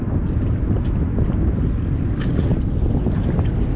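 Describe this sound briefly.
Wind buffeting the microphone, a steady low rumble throughout, over the faint wash of small waves at the shoreline.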